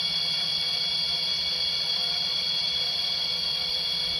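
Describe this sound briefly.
Mikron A 60/0 hob sharpening machine running under power: a steady mechanical whine with several high-pitched tones over a low hum.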